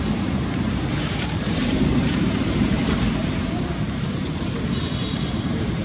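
Steady low outdoor background rumble, with a few faint rustles.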